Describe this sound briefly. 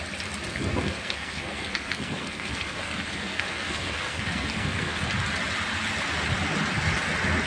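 Heavy summer rain falling steadily on paving and tiled roofs, with a low rumble underneath.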